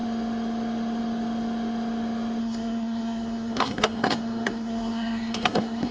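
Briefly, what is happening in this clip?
Hot air rework station blowing on a logic board chip to desolder it: a steady hum under a rushing air hiss.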